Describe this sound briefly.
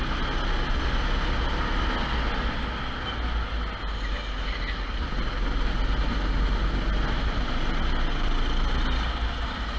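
Sodi SR4 rental go-kart engines running, loud and continuous, with a heavy low rumble.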